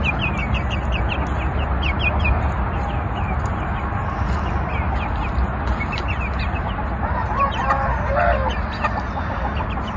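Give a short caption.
Chickens clucking in a pen.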